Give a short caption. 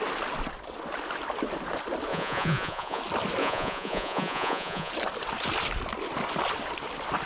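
Feet wading through shallow creek water, with a dog splashing alongside: an irregular run of sloshes and splashes.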